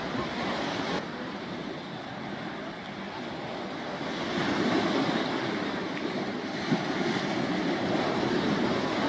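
Wind buffeting the microphone over choppy water, with waves washing; a steady rush that swells a little about halfway through.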